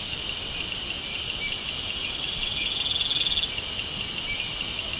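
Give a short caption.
Chorus of crickets.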